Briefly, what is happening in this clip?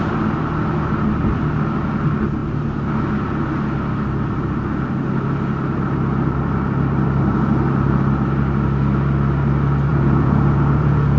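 Car engine running steadily under road and tyre noise while driving along a country road.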